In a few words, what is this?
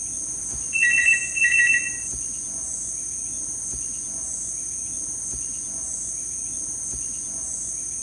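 telephone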